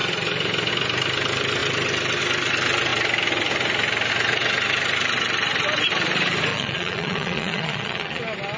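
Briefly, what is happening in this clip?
A motorcycle engine running as it rides over a rough sandy track, passing close by a Mahindra B 275 DI tractor's running diesel engine. The noise is steady.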